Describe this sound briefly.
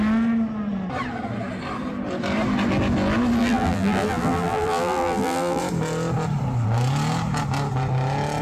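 Drift cars' engines revving hard and dropping back again and again as the throttle is worked through a slide, sometimes with more than one car heard at once, over tyre squeal and skidding noise.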